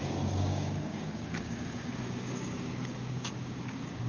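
Road traffic: a car engine running nearby, heard as a steady low rumble that swells about half a second in and again near the end, with a couple of faint clicks.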